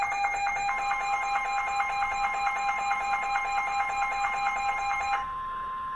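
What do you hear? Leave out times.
NOAA weather radio alerting to a Severe Thunderstorm Warning.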